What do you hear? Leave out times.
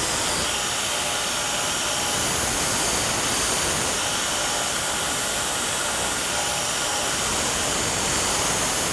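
Power grinder running steadily against the steel striking surface of a farrier's fuller, grinding off the chipped edges and shaping the face into a dome.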